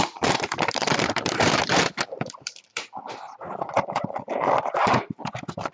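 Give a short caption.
Cellophane-wrapped trading-card hanger boxes and their cardboard carton being handled: plastic wrap crinkling and cardboard rustling and scraping. A few short clicks come first.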